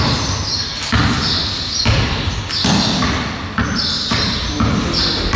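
Basketball being dribbled on a concrete floor, about one bounce a second, each bounce echoing in the large hall.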